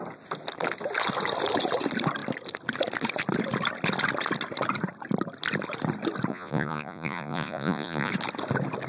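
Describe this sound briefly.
Lake water splashing and sloshing against a plastic kayak hull as the pedal-driven kayak moves.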